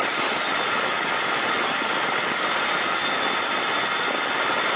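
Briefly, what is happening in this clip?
Steady jet aircraft engine noise in flight, with rushing air and a steady high whine over it that wavers slightly in pitch.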